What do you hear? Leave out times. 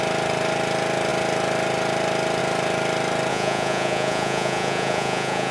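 Pressure washer running steadily under its small engine, with the hiss of the water jet spraying across brick pavers.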